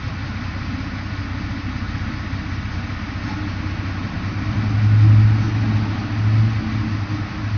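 A low, steady hum that swells louder about halfway through and again near the end.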